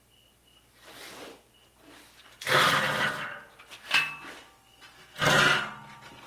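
Wire-feed (MIG) welding arc crackling in short bursts as a wide gap in steel is filled. There are two loud bursts about two and a half and five and a half seconds in, with a low mains buzz under the crackle, and two shorter, fainter ones between.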